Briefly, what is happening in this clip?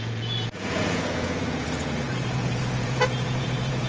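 A motorcycle engine runs under road and wind noise while riding through traffic. After a cut, a minibus engine is heard from inside the cabin.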